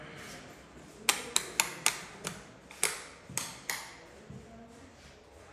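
Footsteps on a bare polished tile floor: about eight sharp clicks at an uneven walking pace, each with a short echo in the empty room.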